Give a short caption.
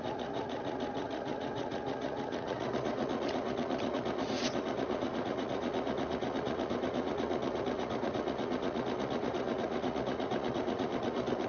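Singer Heavy Duty 6805 sewing machine running steadily, stitching a dense zigzag overlock-type edge finish at 1 mm stitch length.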